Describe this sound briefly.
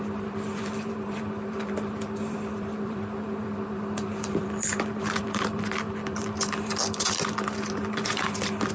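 Store tags being pulled off new fabric and plastic cosmetic bags by hand.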